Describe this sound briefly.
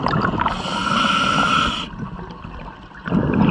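Scuba diver breathing through a regulator underwater.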